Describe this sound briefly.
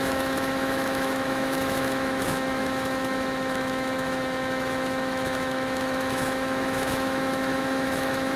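Steady whine of the PopWing's electric motor and propeller, picked up by the onboard camera.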